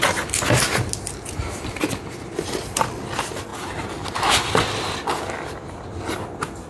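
Hands moving a flat cardboard sheet and packaging, with scraping and rustling and two sharp knocks, one about half a second in and one about four and a half seconds in.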